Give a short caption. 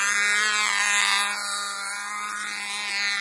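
Small Cox model-airplane engine running flat out with a high-pitched buzz as the control-line plane circles.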